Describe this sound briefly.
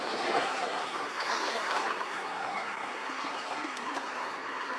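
Small waves lapping.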